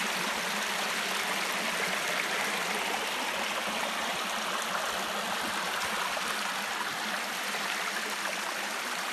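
Shallow stream running over shale rocks: a steady rush of water.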